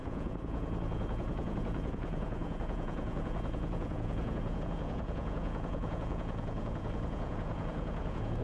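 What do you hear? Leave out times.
Helicopter's rotor and turbine engine running steadily, heard from inside the cabin in flight.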